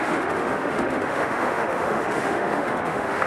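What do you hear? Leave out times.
Shallow surf breaking and washing over sand in a steady rush of water, with wind buffeting the microphone.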